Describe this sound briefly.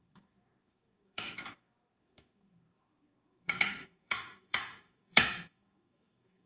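Eating by hand from a plate: scattered short clicks and smacks of fingers, food and mouth.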